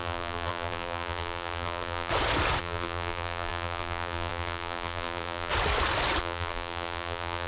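Shallow, rocky creek flowing steadily, water rushing over stones and a small riffle.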